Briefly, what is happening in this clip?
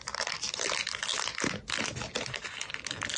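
Foil wrapper of a Pokémon card booster pack being torn open and crinkled, in crackly bursts with short pauses between them.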